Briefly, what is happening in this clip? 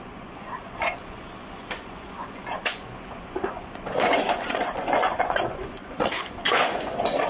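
Clay roof tiles clattering, cracking and scraping against a metal tank as it is hoisted up out of the roof.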